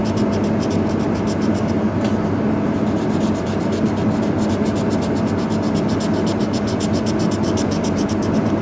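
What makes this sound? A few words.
marker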